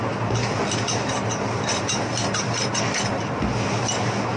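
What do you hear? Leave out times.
Large tailor's shears cutting through printed percale cotton fabric: runs of quick, irregular snips and blade scrapes through the cloth.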